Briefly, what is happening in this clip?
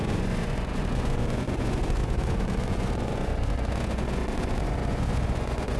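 Steady low rumble of distant city traffic, with no distinct events standing out.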